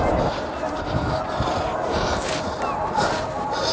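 Indistinct voices with outdoor background noise, and a few short, sharp sounds in the second half.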